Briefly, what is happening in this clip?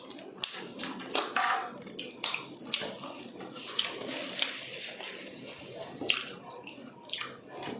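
Close-up eating sounds from two people eating fried chicken and spaghetti: chewing with many short crunches and wet mouth noises.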